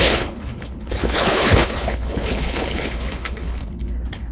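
Plastic mailer bag crinkling and rustling as a cross-stitch kit in clear plastic packaging is pulled out of it: two louder bursts of crinkling about a second and a half apart, then quieter rustling.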